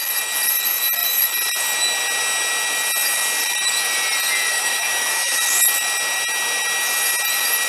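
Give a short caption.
Bandsaw running with a steady whine as its blade cuts curves in mirror plexiglass (acrylic) sheet.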